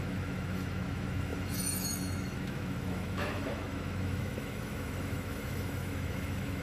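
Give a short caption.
A steady low mechanical hum, like a running machine.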